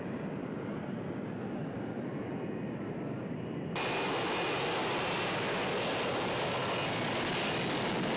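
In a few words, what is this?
jet engine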